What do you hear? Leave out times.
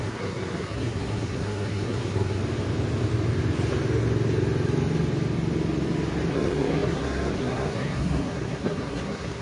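Road traffic passing on the street.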